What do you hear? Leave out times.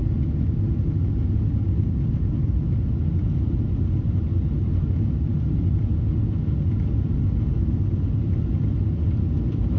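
Steady low rumble of a jet airliner's engines and airflow heard inside the cabin during the climb after takeoff.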